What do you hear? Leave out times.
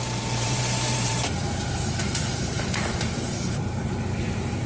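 Tofu slabs sizzling as they fry in hot oil in a nonstick frying pan, with a spatula moving the food.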